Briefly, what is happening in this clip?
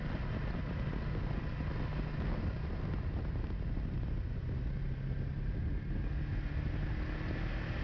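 Yamaha MT-03 motorcycle engine running at road speed under heavy wind rush on the microphone.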